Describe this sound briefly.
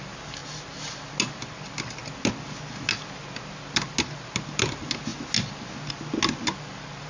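Metal loom hook clicking and tapping against the clear plastic pins of a rubber-band loom as bands are hooked up over them.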